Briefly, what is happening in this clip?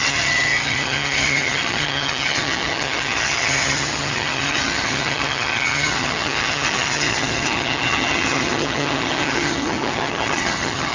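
Freight train cars rolling past, their wheels clattering rhythmically over the rails, with high-pitched wheel squeal coming and going.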